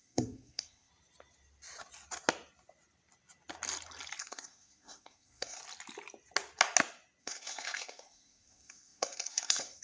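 Water poured from one thin plastic cup into another in several short pours, with crinkling and clicks from the handled cups.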